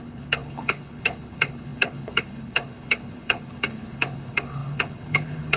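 Sessions beehive mantle clock ticking steadily, its escapement beating about three times a second with light, sharp ticks.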